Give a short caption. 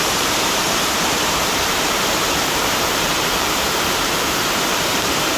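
Heavy rain pouring steadily, an even unbroken hiss.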